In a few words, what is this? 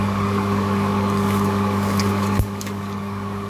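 wood chipper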